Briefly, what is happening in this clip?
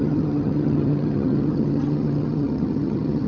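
Jet airliner cabin noise in flight: the steady rush of engines and airflow, with a constant low hum.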